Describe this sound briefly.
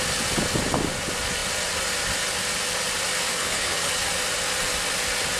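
2009 Holden Commodore's 3.6-litre V6 idling steadily under the open bonnet.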